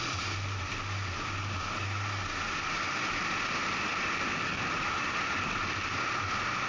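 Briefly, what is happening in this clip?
Steady wind rush and tyre-on-road noise from a moving truck, picked up by a camera mounted on the outside of the truck body, with a low rumble underneath.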